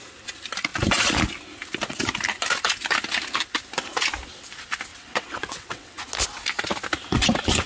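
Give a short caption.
Pet chinchilla moving about a fabric-floored playpen: scattered patters, scratches and rustles, coming in bunches several times.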